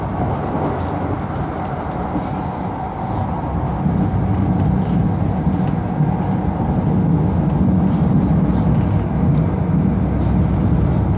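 Running noise of an InterCity 125 (Class 43 HST) train heard from inside its Mark 3 passenger coach at speed: a steady deep rumble of wheels on the track with faint scattered clicks. It grows louder about three seconds in.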